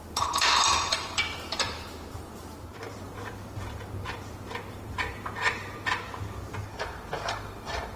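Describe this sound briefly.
Metal engine-mount adapter brackets and their bolts clinking and clanking against a steel chassis frame as they are set in place and fitted, in a dozen or so separate knocks.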